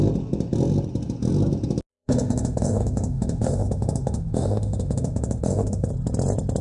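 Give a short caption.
Subaru Legacy GT's turbocharged flat-four idling at the tailpipe with a deliberately lumpy, loping 'rotational idle' switched on by a remap of the stock ECU. The idle pulses unevenly, with irregular sharp pops from the exhaust.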